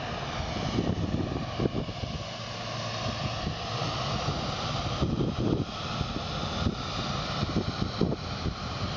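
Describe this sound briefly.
Jet airliner engines running across an airfield: a steady roar with high whining tones that slowly drift in pitch. Irregular low gusts of wind noise on the microphone come and go throughout.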